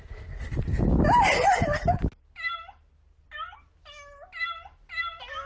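A domestic cat's loud, wavering meow over a noisy background, then a run of short meows, about two a second, from cats begging for treats.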